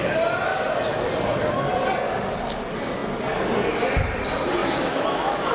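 Basketballs bouncing on a hardwood gym floor during warm-ups, with one heavier thump about four seconds in. Behind them is the steady murmur of many voices echoing in a large gymnasium.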